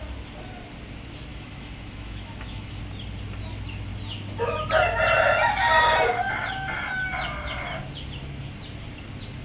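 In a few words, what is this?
rooster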